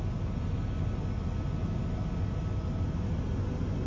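Loud, steady low rumble of a moving vehicle.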